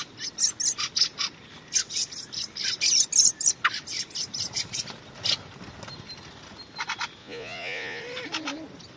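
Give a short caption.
Thrushes calling: a rapid, dense run of short, high chirps.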